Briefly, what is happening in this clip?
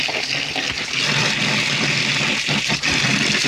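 Tap water pouring in a stream into a plastic basin of mustard seeds while the seeds are stirred by hand to wash them.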